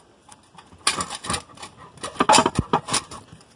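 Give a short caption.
Metal clicks and scraping as the motor of a stainless steel shallow well pump is worked loose from the pump housing by hand. They come in short clusters with pauses between.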